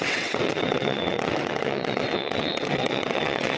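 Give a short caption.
Many fireworks going off at once across a neighbourhood: a continuous din of bangs and crackling, with sharper, louder reports scattered through it.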